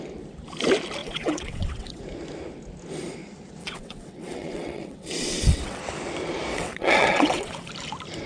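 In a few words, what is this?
breathing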